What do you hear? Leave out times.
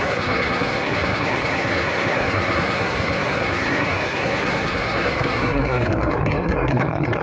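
Suzuki Raider 150 carb single-cylinder engine on an open pipe, running loud at high revs.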